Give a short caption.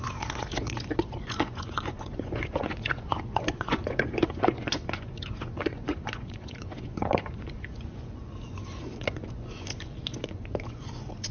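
Close-miked biting and chewing of a green-coated ice cream bar on a stick: crisp crunches as the coating breaks, with irregular crackles of chewing throughout.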